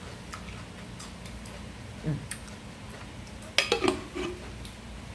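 Soft wet clicks of chewing, with a muffled thump partway through. Just before four seconds in comes a quick cluster of sharp clicks and knocks as a glass pickle jar is handled by its screw lid.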